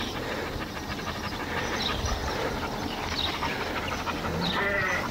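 Young Kangal dogs panting quietly, with a few faint high chirps and a brief pitched call near the end.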